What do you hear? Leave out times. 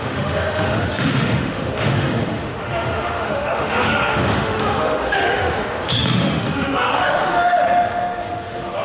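Futsal game in a large sports hall, echoing: players shouting to each other, the ball being kicked and bouncing on the wooden floor, and a few short high squeaks from shoes on the floor.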